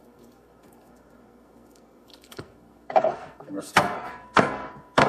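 Kitchenware being handled on a countertop: a brief scrape, then three sharp knocks about half a second apart, followed by a faint ringing tone.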